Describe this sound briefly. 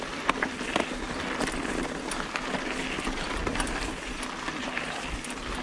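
Mountain bike tyres rolling fast over a rocky, gravelly trail, with steady rushing noise and a stream of sharp clicks and knocks from stones and the bike rattling over bumps.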